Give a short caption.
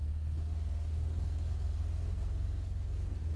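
Ford 100E side-valve four-cylinder engine in a 1952 Fordson E83W pickup, running steadily and heard from inside the cab as the truck drives along.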